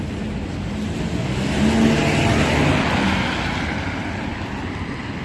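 A car drives past close by on a wet street, its tyres hissing on the water. The hiss with a low engine hum rises to a peak about two to three seconds in, then fades as it moves away.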